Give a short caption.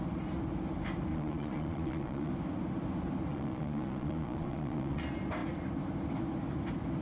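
Steady low roar inside the cabin of a Boeing 737-900, from its jet engines and the air rushing past the fuselage, with a few faint clicks now and then.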